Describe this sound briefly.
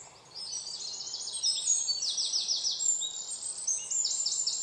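Birds chirping and singing, high-pitched.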